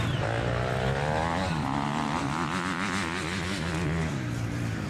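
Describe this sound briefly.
Motocross bike engines revving on the dirt track, their pitch climbing and dropping again and again as the throttle opens and closes.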